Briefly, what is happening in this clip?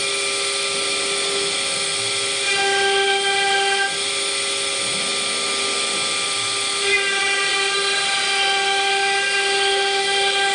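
Spindle of a homemade wooden-framed CNC router running at speed while a cone-shaped bit carves a groove into white-faced board, over the steady hiss of a vacuum hose sucking up the chips.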